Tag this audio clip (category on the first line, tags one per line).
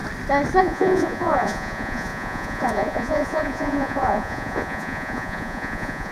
Soundscapes > Nature
Dendrophone
weather-data
nature
field-recording
alice-holt-forest
data-to-sound
modified-soundscape
natural-soundscape
soundscape
artistic-intervention
phenological-recording
raspberry-pi
sound-installation